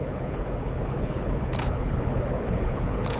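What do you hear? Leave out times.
Steady low outdoor rumble, slowly building, with four brief sharp high-pitched chirps.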